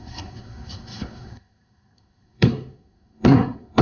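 Mallet striking the end of a drill bit set upright in a hole in hardwood: three sharp knocks, the first about two and a half seconds in and the last two close together. Faint handling rustle comes before them.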